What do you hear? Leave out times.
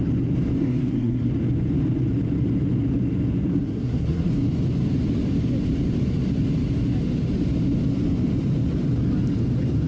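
Steady cabin noise of a Boeing 737-700 in descent, heard from a window seat: a constant low rumble of airflow and CFM56 engines with a hum running through it.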